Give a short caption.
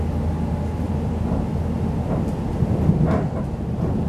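Interior running noise of a Class 345 electric multiple unit at speed: a steady low rumble of wheels on rail.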